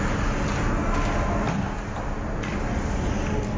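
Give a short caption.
Ice hockey play at the net: skates scraping the ice and a few sharp clacks of sticks and puck, over a steady low rumble of rink noise.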